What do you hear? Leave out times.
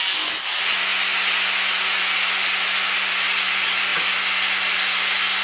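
Angle grinder with a cutoff wheel cutting through a steel circular saw blade, the pitch wavering under load.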